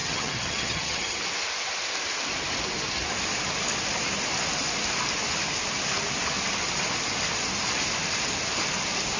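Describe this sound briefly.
Heavy rain falling steadily, an even hiss of rain on wet surfaces.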